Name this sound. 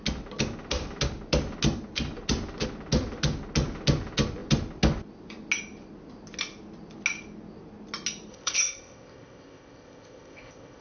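mortar and pestle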